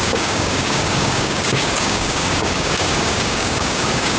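A handful of faint, light knocks and taps as boards are handled and laid into a panel clamp, mostly in the first three seconds, over quiet room tone.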